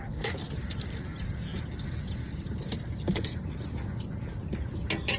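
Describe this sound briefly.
A low, steady rumble with a few scattered light knocks and clicks.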